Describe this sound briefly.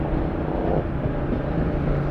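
Electric passenger train passing below and running away down the line, with a steady rumble of wheels on the rails.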